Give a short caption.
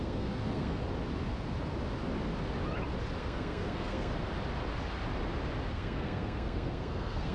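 Ocean surf washing steadily onto a beach, with wind rumbling on the microphone.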